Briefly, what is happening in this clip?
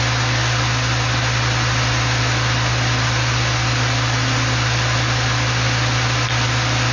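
An electric pedestal fan running: a steady low hum under an even hiss, unchanging throughout.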